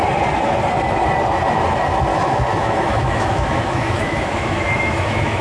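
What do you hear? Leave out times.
OO gauge model trains running on the layout's track: a steady rumble of wheels on rail, with a thin steady whine and a few light clicks, as a model diesel locomotive and its coaches pass close by.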